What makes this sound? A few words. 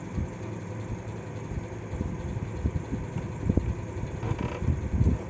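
sewing machine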